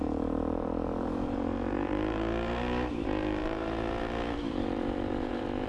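Suzuki DRZ400SM's single-cylinder four-stroke engine accelerating under way. Its pitch rises steadily, then falls briefly twice as the rider upshifts, about three seconds in and again a second and a half later.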